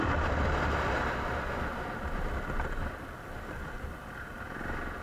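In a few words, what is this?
motorcycle engine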